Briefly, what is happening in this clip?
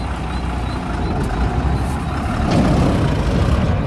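Tata tipper truck's diesel engine working hard as the truck drives over a rough dirt track, its pitch rising several times as it is revved up. A few short sharp sounds stand out above the engine.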